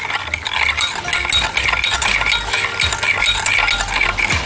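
A metal spoon stirring honey into warm water in a glass measuring jug, with repeated light, irregular clinks against the glass as the honey dissolves.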